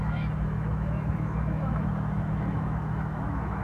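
A water bird calling a few times in quick succession near the start, over a steady low rumble.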